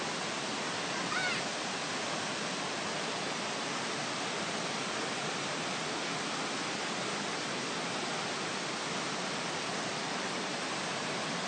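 A tall waterfall pouring down a rock face onto boulders and into a pool, making a steady, even rushing hiss.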